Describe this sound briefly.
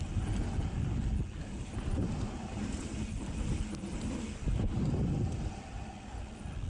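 Mountain bike descending a dirt trail: wind buffeting the microphone over the rumble and rattle of tyres on dirt, swelling and fading as the speed changes.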